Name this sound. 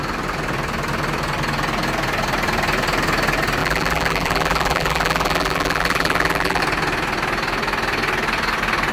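truck engine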